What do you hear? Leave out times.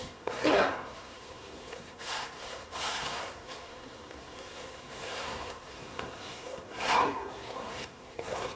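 Flat trowel scraping and rubbing over Kerdi waterproofing membrane bedded in thinset mortar, pressing out air bubbles and excess mortar, in a run of irregular strokes.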